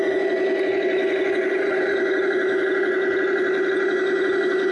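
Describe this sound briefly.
Radio-controlled King Tiger model tank running as it pivots in place: a steady, even engine-like hum with a thin high whine held over it.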